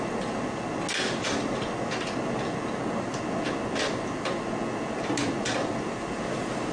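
Small flathead screwdriver prying at a plastic gear on an HP 1320 printer's metal side frame: scattered light clicks and taps, the sharpest about a second in.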